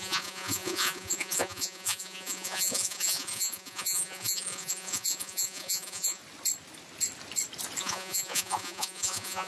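Rain pattering and dripping in many scattered sharp ticks, with a Labrador giving a short whimper about half a second in.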